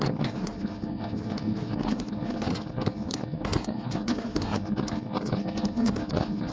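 Wind buffeting a microphone riding on top of a haul truck carried on a trailer at highway speed: a dense rushing noise full of short crackles and pops, over a steady low drone.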